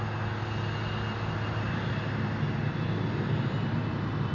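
Aircraft engine noise on the flight line: a steady drone with a low hum and faint high whining tones, unchanging throughout.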